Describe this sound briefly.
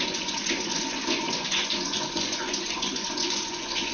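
Shower water running steadily, spraying down and splashing onto a tiled floor.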